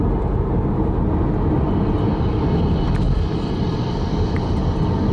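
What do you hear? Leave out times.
Car driving along a highway, heard from inside the car: steady road and engine noise.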